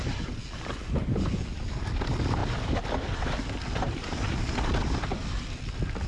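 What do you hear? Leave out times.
Mountain bike descending a downhill trail, heard from an onboard action camera: wind buffeting the microphone, tyres rolling over dirt and the bike rattling and knocking over bumps.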